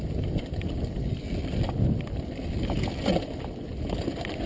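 Mountain bike riding fast down a dirt trail: wind buffeting the camera microphone and tyre rumble, with frequent clicks and rattles from the bike over bumps.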